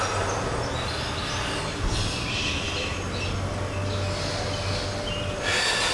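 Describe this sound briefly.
A man's breathing during a slow Pilates roll-up on a Cadillac with a spring-loaded roll-down bar.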